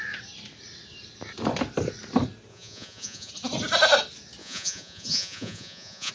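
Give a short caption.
Goats bleating now and then.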